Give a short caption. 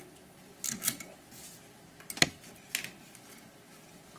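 Phillips screwdriver driving in the screws that hold new trolley wheels on a light mover: faint, scattered small clicks and ticks of metal parts.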